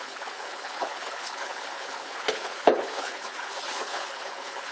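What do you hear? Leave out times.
A mixing bowl of blended pastry mixture being tipped and scraped out onto a floured board: a handful of sharp knocks and taps.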